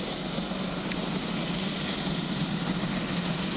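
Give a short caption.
Three-cylinder 4-6-2 Pacific steam locomotive 01 1075 running through a station at speed: a loud, steady rush of exhaust and wheels.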